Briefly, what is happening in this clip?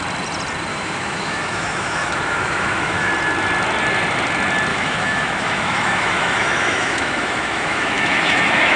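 Jet engines of an Airbus A319 airliner on final approach to land: a steady rushing roar with a faint high whine, slowly growing louder as the plane comes closer.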